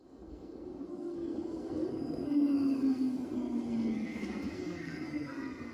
Soundscapes > Urban
final tram 28
finland, hervanta, tram